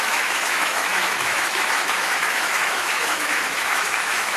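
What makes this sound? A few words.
applause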